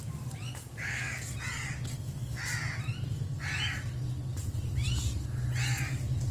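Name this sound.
crow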